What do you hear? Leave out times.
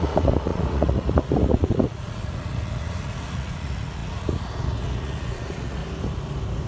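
Scooter-type motorcycle engine running steadily under way, heard from the rider's own bike.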